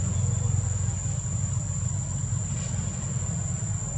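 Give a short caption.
Insects droning.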